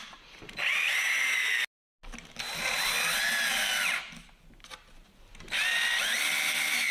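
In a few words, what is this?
power drill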